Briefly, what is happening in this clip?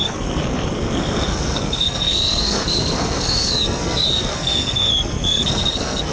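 Airflow rushing over the microphone of a camera riding on a Phase 6 radio-controlled glider in flight: a loud, steady buffeting rumble. A thin high whistle wavers up and down in pitch through it.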